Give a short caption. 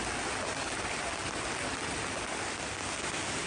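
Steady rain falling onto standing floodwater: an even hiss dotted with many small drop ticks.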